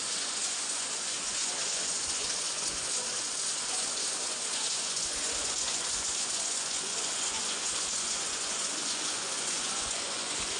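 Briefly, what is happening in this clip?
Steady rain falling and pattering on hard, wet surfaces, with a few brief low thumps.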